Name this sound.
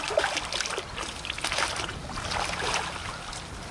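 fish splashing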